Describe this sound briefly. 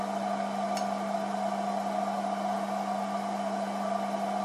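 Steady whirring hum of an electric fan motor, with a low droning tone.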